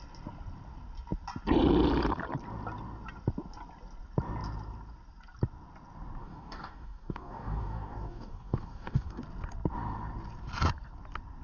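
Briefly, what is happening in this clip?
Underwater sound of a scuba diver breathing through a regulator: recurring gurgling rushes of exhaled bubbles, two sharper hisses of inhalation, and scattered small clicks and knocks.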